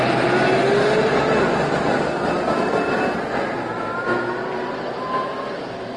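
Karosa B931 city bus pulling away under power, its diesel engine running loud with the whine of the ZF automatic gearbox rising in pitch several times as it works up through the gears. The sound fades as the bus moves off.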